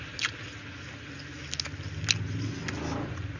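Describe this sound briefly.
Eating by hand from a steel plate: fingers mixing and scraping rice and chicken curry, with chewing, lip smacks and many sharp clicks.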